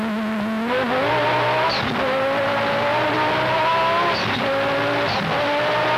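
Audi 90 quattro IMSA GTO race car's turbocharged five-cylinder engine heard from inside the cockpit, accelerating hard out of a corner. Its pitch climbs, falls sharply at each of three quick upshifts and climbs again, with a short high chirp at every shift.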